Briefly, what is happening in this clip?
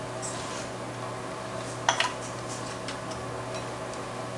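A few light clicks and taps of a small bottle and measuring spoon handled over a stainless steel mixing bowl.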